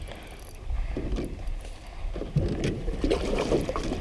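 Wind rumbling on the microphone, with irregular water splashes and knocks from a hooked bass being played and brought to the side of the boat for netting.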